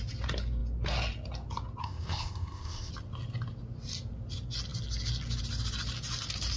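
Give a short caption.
Hands squishing and kneading colourful slime filled with mini balls, giving scattered small clicks and crackles. A few sharp pops stand out.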